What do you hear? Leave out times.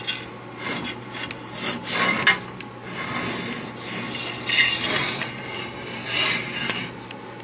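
Sharp clinks and knocks of steel parts being handled on a metal lathe.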